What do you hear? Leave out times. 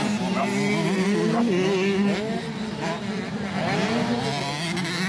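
125 cc motocross bikes racing past, their engines revving up and down through the corner, with several bikes heard at once.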